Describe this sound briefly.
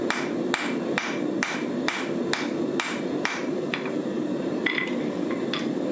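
Hand hammer striking a white-hot stack of scissor-blade steel on an anvil to forge-weld it.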